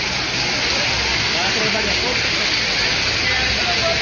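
Tiered fountain's water falling and splashing steadily into its basin, with voices of people talking in the background.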